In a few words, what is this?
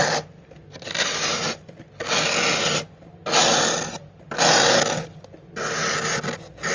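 frost scraping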